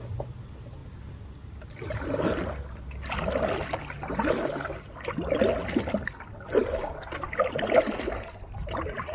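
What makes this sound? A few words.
water splashing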